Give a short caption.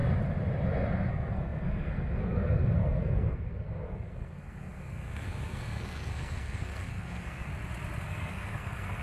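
Airliner's jet engines at takeoff thrust as the plane departs and climbs away.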